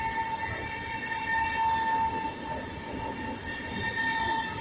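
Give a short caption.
ED250 Pendolino high-speed electric train pulling out of the station and rolling past.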